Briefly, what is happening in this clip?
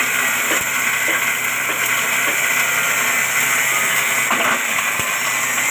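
JG 25 multi-purpose chopper-grinder, belt-driven by an electric motor, running at speed while grinding corn: a loud, steady whirring rush, with scattered sharp cracks as pieces are hit.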